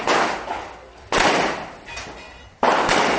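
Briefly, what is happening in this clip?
Revolver gunshots fired in rapid strings during a timed IDPA stage run, with short pauses between strings. Each shot cracks sharply and leaves a short ringing echo.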